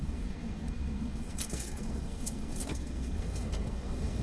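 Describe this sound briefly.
RV engine and drivetrain running at low speed as it manoeuvres, a steady low rumble heard from inside the cab.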